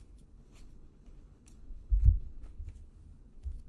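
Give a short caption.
Trading cards being flipped through by hand: soft, scattered flicks and clicks of card stock sliding over card stock.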